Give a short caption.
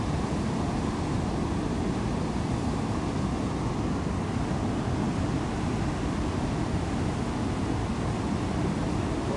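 Niagara Falls at close range: a loud, steady rush of falling and churning water with no let-up.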